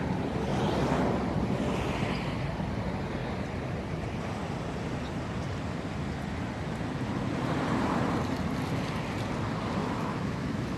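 Steady outdoor rushing background noise that swells and fades twice, about a second in and again around seven to eight seconds in, like passing traffic or wind.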